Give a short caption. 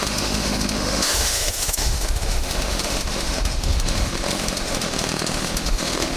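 Stihl MS 180 two-stroke chainsaw revving up and down over and over as it cuts through willow branches.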